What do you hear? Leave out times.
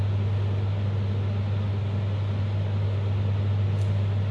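Steady low hum over an even background hiss, unchanging throughout.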